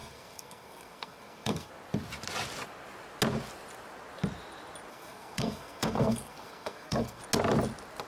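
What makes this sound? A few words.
power saw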